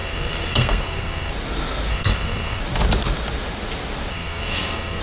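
A few separate computer keyboard key clicks, about a second apart, over a low steady background hum.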